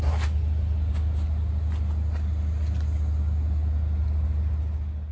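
A loud, steady low drone with a few faint clicks, fading out near the end.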